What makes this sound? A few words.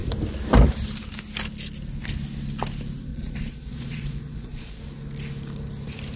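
car door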